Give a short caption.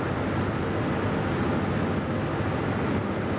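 Boeing B-17G's four Wright R-1820 Cyclone radial engines droning steadily in cruise flight, heard from inside the fuselage along with rushing slipstream wind.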